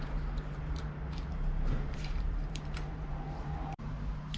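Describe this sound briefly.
Gloved hands working a bicycle gear cable at a Shimano SIS rear derailleur: short scraping and rustling sounds with scattered small metal clicks, over a steady low hum.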